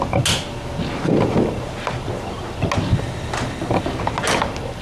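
A few sharp, separate clicks about a second apart over quiet room tone: a hand lighter being flicked to light a Bunsen burner.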